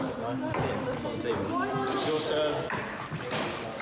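Table tennis ball struck with bats during play, two sharp clicks about two seconds apart.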